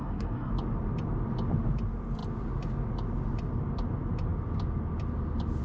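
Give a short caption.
Cabin sound of a Volkswagen Golf with a 1.5 TSI four-cylinder petrol engine cruising: a steady engine hum under tyre and road rumble.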